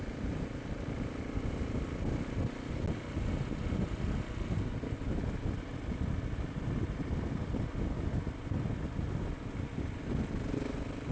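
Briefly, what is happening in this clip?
Motorcycle riding steadily at road speed: the engine's low running note under wind rushing over the helmet-mounted microphone.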